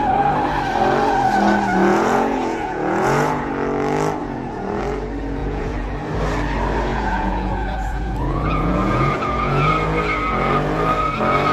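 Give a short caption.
Dodge Charger Hellcat's supercharged V8, with its muffler deleted, revving up and down over and over while doing donuts. Its rear tyres squeal in a steady high screech through most of it.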